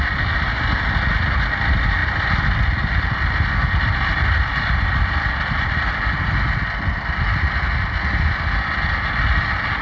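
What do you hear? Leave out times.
The 11-horsepower Honda engine on a commercial hydraulic log splitter running at a steady speed, driving the hydraulic pump while rounds are split.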